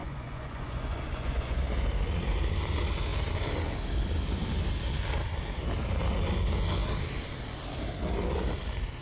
Sound effects > Objects / House appliances
Pencil stroke long
Pencil scribbles/draws/writes/strokes for a long amount of time.